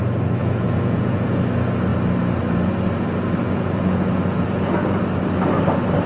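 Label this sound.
excavator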